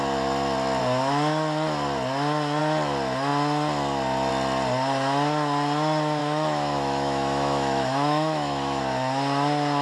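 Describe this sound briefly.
Two-stroke chainsaw revved up from idle and cutting into the trunk of a Lawson cypress, its engine note dipping briefly several times as the chain bites.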